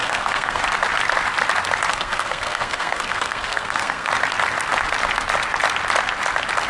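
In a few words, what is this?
crowd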